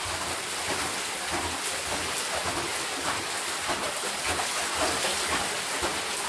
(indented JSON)
{
  "title": "Le Val, France - Moulin à huile",
  "date": "2016-12-07 09:30:00",
  "description": "la roue du moulin à huile a été commandée le 18 septembre 1720 au sieur Buffe\nla roue était actionnée par un canal conduisant les eaux de la source des Trege\nThe wheel of the oil mill was ordered on 18 September 1720 to Sieur Buffe\nThe wheel was operated by a canal leading the waters of the Trege source",
  "latitude": "43.44",
  "longitude": "6.07",
  "altitude": "240",
  "timezone": "GMT+1"
}